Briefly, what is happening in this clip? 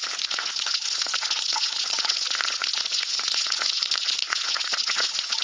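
Storm water gushing and spraying up out of an overflowing manhole.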